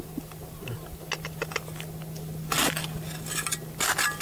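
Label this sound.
clinking objects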